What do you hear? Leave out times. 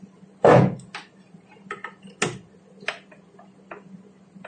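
Irregular clicks and knocks of SATA data cables and a hard disk drive being handled and plugged into a desktop motherboard, over a faint steady hum.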